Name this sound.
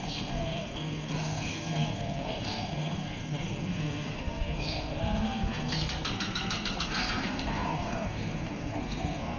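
bird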